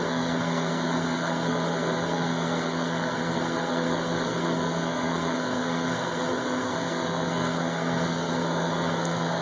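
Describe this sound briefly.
Steady background hiss with a low, even hum, unchanging throughout, with no distinct sounds standing out.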